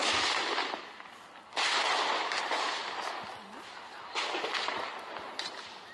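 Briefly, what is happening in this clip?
Recorded fireworks played from a puppy sound-proofing app.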